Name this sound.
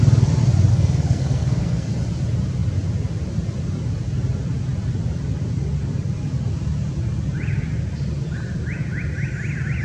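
rumble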